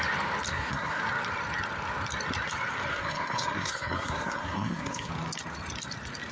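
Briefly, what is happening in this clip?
Light metallic jingling and rattling throughout, with cars passing on the road.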